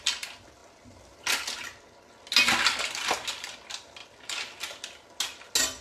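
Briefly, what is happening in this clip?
Metal tongs and a spoon clattering and scraping against steel pans, with mussel shells clinking as mussels are moved into a pan of spaghetti. The clicks come in irregular clusters.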